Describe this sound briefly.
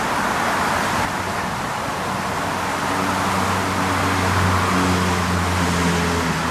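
Steady background road-traffic noise.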